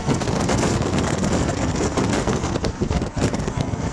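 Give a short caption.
Inside the cabin of a 1995 Dodge Neon ACR race car, its four-cylinder engine running hard at track speed, the pitch rising and falling with throttle and gears, under heavy wind and road noise.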